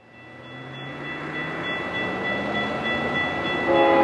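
Doublestack freight train's diesel locomotive approaching, fading in from silence: an engine drone under steady high ringing tones. The locomotive's horn comes in as a chord near the end.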